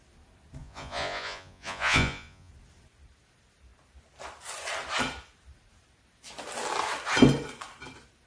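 Toasted bread slices slid off a spatula onto a ceramic plate three times, each a short scrape ending in a knock.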